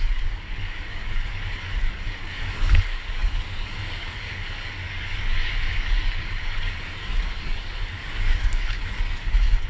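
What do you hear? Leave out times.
Wind buffeting a helmet-mounted camera's microphone over the rattle of a downhill mountain bike's tyres and frame on a rough dirt trail at speed.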